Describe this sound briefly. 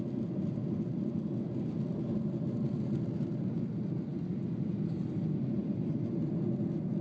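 Jet airliner's engines at takeoff and climb power, heard from inside the cabin: a loud, steady, deep rush with a faint steady hum above it.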